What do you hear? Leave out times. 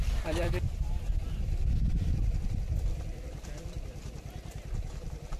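Low, gusting wind rumble on the microphone as a loaded bullock cart approaches along a dirt track.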